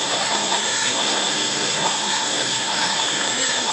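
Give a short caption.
Steady high-pitched insect drone.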